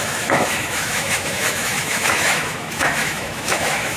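Kitchen knife chopping Vietnamese coriander on a wooden cutting board: about five faint, sharp taps of the blade against the board, spaced unevenly a second or less apart.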